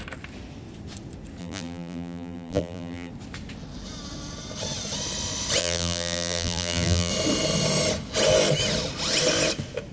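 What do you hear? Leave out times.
Makita TD002G 40V XGT brushless impact driver driving hex washer-head screws into galvanised steel sheet.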